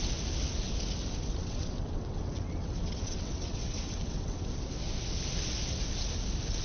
Galeliai, Lithuania, dried grass
very strong wind. microphones hidden in the dried grass.
Utenos rajono savivaldybė, Utenos apskritis, Lietuva, 28 December, 16:30